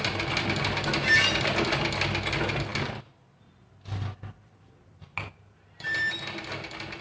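Sewing machine stitching at a steady, rapid pace, stopping about two and a half seconds in. After a pause with a few light knocks, it starts stitching again about five and a half seconds in.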